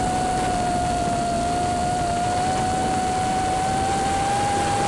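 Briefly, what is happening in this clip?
FPV drone's motors and propellers whining steadily in flight. The pitch drifts slightly up and down with throttle, over a constant hiss of wind and noise.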